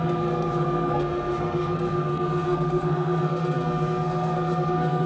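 Airbus A320 cabin noise in the climb after takeoff: the jet engines running steadily at high power, a loud even rush with a hum of several steady tones.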